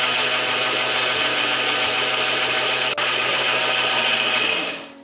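Electric mixer grinder (mixie) motor running at speed, coarsely grinding a spice paste in its jar, with a steady hum. It winds down and stops near the end.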